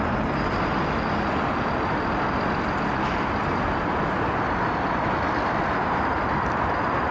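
Steady city traffic noise: an even, continuous rush of road vehicles with no single one standing out.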